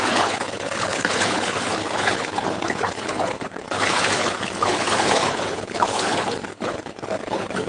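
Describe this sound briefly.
Water sloshing and splashing as people wade into a baptistery pool.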